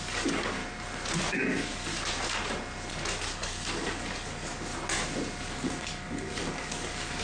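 Paper rustling and a few light knocks and clicks at a table covered in papers, with a short vocal sound from one of the people nearly one and a half seconds in.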